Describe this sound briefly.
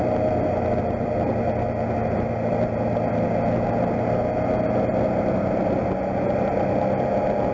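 Motorcycle engine running steadily at cruising speed, heard from on the bike, its pitch drifting gently up and down with the throttle. Over it lies a steady hiss of wind and tyres on a wet road.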